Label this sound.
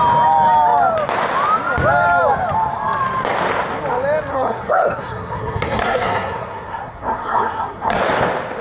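fireworks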